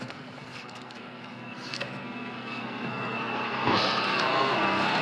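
Engine noise of a passing motor vehicle over a steady low hum, growing louder through the second half. Faint clicks and rustles of dry palm straw being handled.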